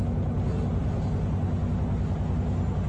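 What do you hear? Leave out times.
Interior sound of a VDL SB200 Wrightbus Pulsar 2 single-deck bus on the move: a loud, steady low engine drone with road noise and a few faint rattles.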